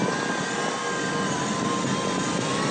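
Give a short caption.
Caterpillar wheel loader's diesel engine running as the machine drives with its bucket raised.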